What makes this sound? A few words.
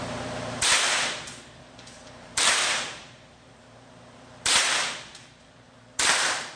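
gunshot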